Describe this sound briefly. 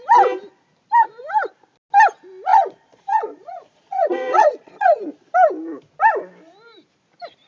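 Saint Bernard whining.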